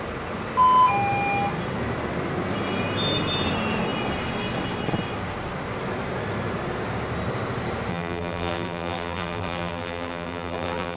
Taipei, Bus 263 broadcasting System
11 July 2009, 09:32